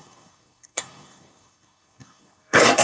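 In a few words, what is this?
pen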